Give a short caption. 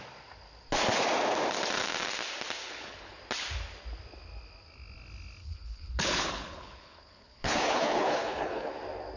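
Consumer double-break artillery mortar shells fired one after another.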